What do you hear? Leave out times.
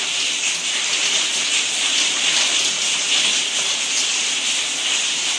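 Hailstorm with heavy rain pelting window glass and roofs: a dense, steady patter with many sharp individual ticks. It eases gradually over the span.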